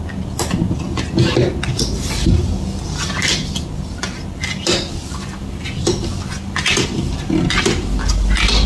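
Tarot cards being dealt and laid down on a table one by one: a string of faint, irregular taps and clicks of card against card and tabletop.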